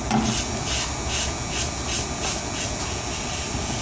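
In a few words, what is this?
razor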